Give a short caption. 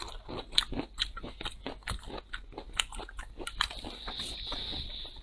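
A person chewing and biting braised pork belly with lettuce, close-miked: a steady run of quick mouth clicks and smacks.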